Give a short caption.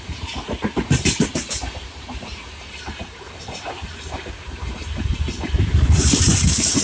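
Passenger coaches of an express train rolling past at moderate speed, the wheels clattering and knocking over the rail joints in uneven runs.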